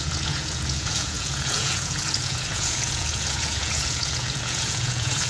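Beef koftas shallow-frying in hot oil in a non-stick pan: a steady sizzle.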